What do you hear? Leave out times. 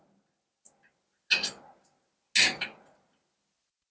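A string of short knocks and rattles, spaced out with quiet gaps.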